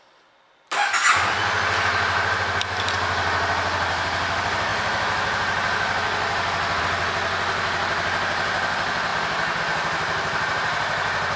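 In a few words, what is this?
motorcycle engine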